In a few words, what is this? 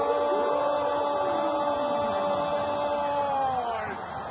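commentator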